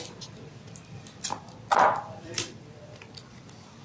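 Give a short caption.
Cardboard and paper being handled by hand: irregular rustling, sliding and light knocks and clicks.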